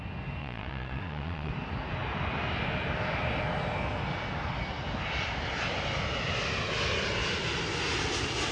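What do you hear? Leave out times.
Jet airliner engines passing low overhead on approach to land.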